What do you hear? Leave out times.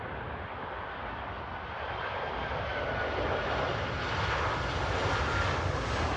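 Alaska Airlines Boeing 737 jet landing.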